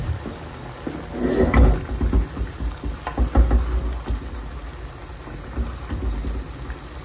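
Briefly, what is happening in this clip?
Wooden spoon stirring fish and potatoes in a stainless steel pot of curry. A few sharp knocks against the pot come first.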